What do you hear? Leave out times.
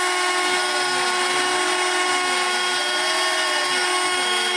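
The spindle of a 3Drag 3D printer converted into a light CNC runs with a steady high whine as its bit engraves the copper of a printed circuit board. Under it, the stepper motors' pitch rises and falls in short repeated arcs as the head moves along the traces.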